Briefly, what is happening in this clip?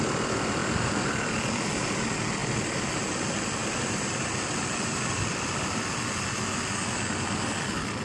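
A motor or engine running steadily and loudly.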